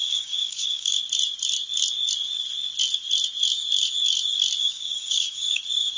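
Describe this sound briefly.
Crickets chirping.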